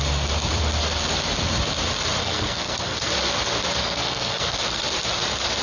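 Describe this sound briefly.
Electric arc welding on a steel trailer fender: a steady crackling sizzle as a weld bead is run.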